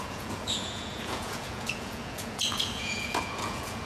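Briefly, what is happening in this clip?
Tennis rally on a hard court.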